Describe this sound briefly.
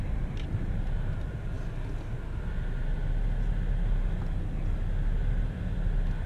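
Chevrolet Cruze heard from inside the cabin as it moves off slowly: a steady low engine and road rumble.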